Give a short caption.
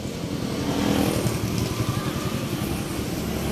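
Street traffic: several motor vehicles pass one after another over a steady background of engine noise.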